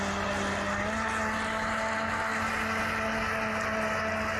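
Radio-controlled jet boat's motor and water-jet drive running steadily: a whine over a hiss, stepping up slightly in pitch about half a second in.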